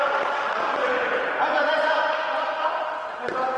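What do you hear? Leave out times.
Badminton rally: a few sharp clicks of rackets striking the shuttlecock, over steady chatter and calls from people's voices in the hall.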